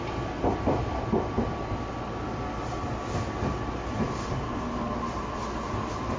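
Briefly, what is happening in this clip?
Tobu Noda Line electric commuter train running, heard from inside the carriage: a steady rumble of wheels and running gear with a constant whine, and scattered clacks over rail joints.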